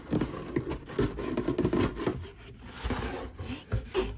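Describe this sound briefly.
Cardboard shoebox being handled, with a few sharp knocks and scrapes.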